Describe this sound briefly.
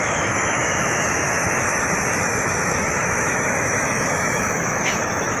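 Waterfall cascading over rock ledges: a steady, even rush of falling water with no breaks, a high steady insect buzz above it.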